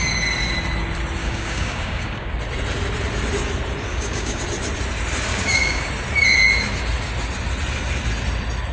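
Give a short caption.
Double-stack intermodal freight cars rolling past on steel rails, with a steady low rumble of wheels and trucks.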